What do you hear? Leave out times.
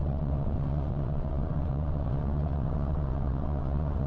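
Steady road and engine noise from a car at highway speed, heard inside the cabin: a constant low rumble with no change in pitch.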